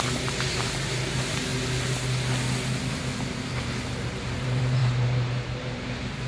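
A steady, low mechanical hum, with a few sharp clicks; the loudest click comes near the end.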